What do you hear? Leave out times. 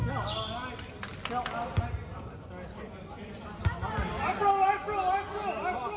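Dodgeballs striking the floor and players during a game: a handful of sharp thuds.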